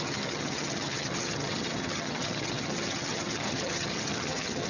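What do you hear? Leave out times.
Steady rain on the windshield and roof of a moving car, heard from inside the cabin, mixed with tyre hiss on the wet road.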